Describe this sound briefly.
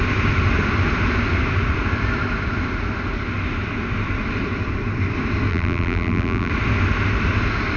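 Steady rush of wind from the airflow over a paraglider's harness-mounted camera in flight, a deep, even buffeting on the microphone.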